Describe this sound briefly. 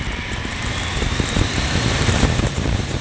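Triumph Tiger 955i's three-cylinder engine pulling the motorcycle along on the move under heavy wind rush at a mirror-mounted camera.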